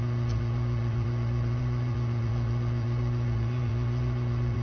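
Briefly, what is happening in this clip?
Hot air rework station handpiece blowing steadily: a constant fan hum with a faint hiss of air.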